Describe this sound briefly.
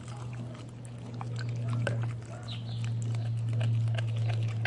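Siberian husky gnawing a raw chicken foot, its teeth crunching and clicking on the bones in a steady run of small sharp snaps.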